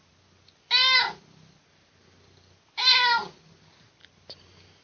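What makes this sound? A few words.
cat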